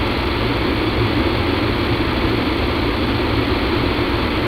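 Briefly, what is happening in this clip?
Steady background hiss and hum of a conference-call recording line, unchanging and with no other events.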